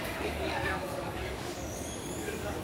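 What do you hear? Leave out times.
Busy city street ambience: people talking nearby over a steady low rumble of passing traffic.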